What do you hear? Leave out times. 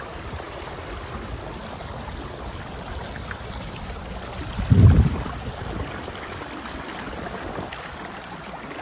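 Water rushing and trickling along the twin pontoons of a pedal-driven Schiller water bike gliding through calm water.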